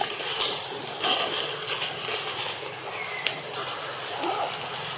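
Outdoor ambience: short rustles and clicks, the sharpest about three seconds in, with faint brief high chirps every second or two.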